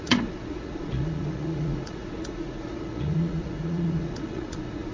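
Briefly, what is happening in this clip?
Scattered sharp clicks, about seven of them, some in pairs.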